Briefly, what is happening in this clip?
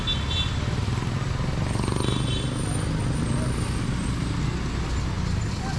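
Street traffic.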